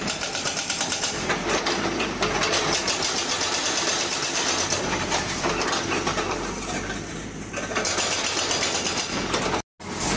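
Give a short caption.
Hydraulic breaker on a CAT backhoe loader's arm hammering concrete and brick walls in rapid, steady blows, over the backhoe's diesel engine running.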